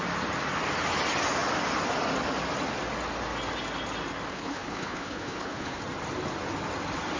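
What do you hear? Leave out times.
Steady rushing noise of riding a bicycle along a city road: wind on the handlebar-mounted camera's microphone mixed with road traffic.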